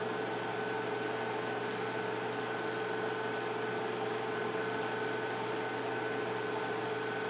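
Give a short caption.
Film projector running with a steady mechanical whir and a constant hum of two tones, unchanging throughout.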